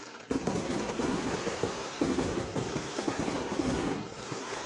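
Aerial fireworks bursting overhead in a loud, dense, rapid crackle of many small reports, with a fresh burst about half a second in and a slight fade near the end.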